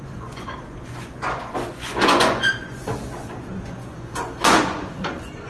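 A door banging: scraping and rattling about two seconds in, then one sharp, loud bang near the end.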